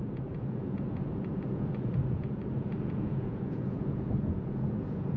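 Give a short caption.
Steady road and tyre noise inside the cabin of a Seres 3 electric SUV on the move, with a low hum and no engine note.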